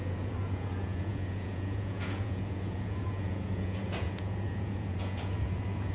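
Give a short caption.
Indoor shop ambience: a steady low mechanical hum.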